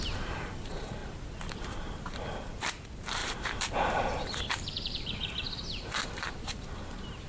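Small birds chirping, with quick trills of repeated high notes near the start and again around four and a half to five and a half seconds in. A few sharp clicks break in, the loudest about two and a half seconds in.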